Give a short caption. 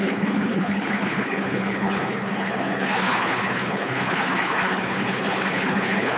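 Kubota L4400 tractor's four-cylinder diesel engine running at a steady pitch under heavy load while dragging a large tree, the weight enough to lift the front wheels off the ground.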